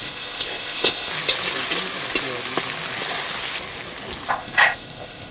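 Onions, garlic and ginger sizzling in hot oil in a large wok as they are stirred with a ladle, which scrapes and knocks against the pan several times. The sizzle dies down after about four seconds, and a louder knock comes about five seconds in.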